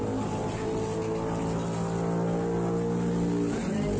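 An engine running steadily, with a shift in its pitch about three and a half seconds in.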